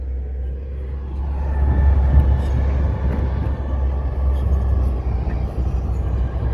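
Heavy diesel earthmoving machinery running: a steady low rumble that grows louder about one and a half seconds in.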